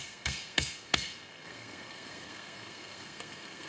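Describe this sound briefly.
Hammering on wooden poles.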